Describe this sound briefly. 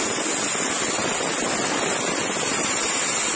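Vertical band saw ripping lengthwise through an old, weathered wooden beam: a steady, unbroken cutting noise of the blade in the wood, with a crackle from the teeth.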